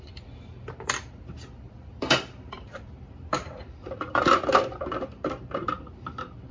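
A metal fork clinking and scraping against a plastic measuring cup while stirring a liquid marinade, then a series of sharp clicks and knocks, loudest and most frequent in the second half, as the fork is set down and the plastic food processor bowl is handled.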